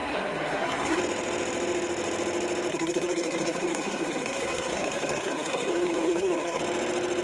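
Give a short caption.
Metal Master MLM 32100 metal lathe running with a steady gear whine while a carbide insert tool turns a metal bar, taking a light test cut.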